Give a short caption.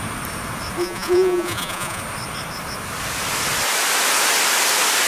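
Rushing river water with rain hiss.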